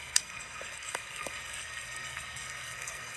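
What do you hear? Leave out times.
Dove breasts frying in shallow vegetable oil in a cast-iron skillet.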